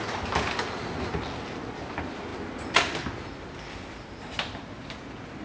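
A few scattered light taps and clicks over a low steady hiss, the sharpest about two and a half seconds in.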